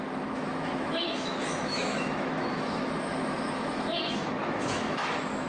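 Metal wire exercise pen rattling and clanking as its panels are unfolded and set up, with a few sharp clanks. Short high squeaks recur about every three seconds over a steady hum.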